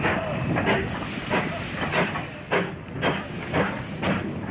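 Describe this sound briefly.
Steam tank locomotive moving slowly, with a steady hiss of steam and irregular sharp exhaust beats.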